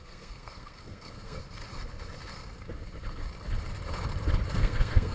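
Skis hissing and scraping over groomed snow on a downhill run, with wind rumbling on the microphone. Both get louder from about three seconds in as speed picks up.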